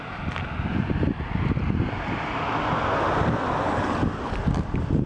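A car driving past on the street, its tyre and engine noise swelling to a peak about two and a half seconds in and then fading away. Wind buffets the microphone throughout.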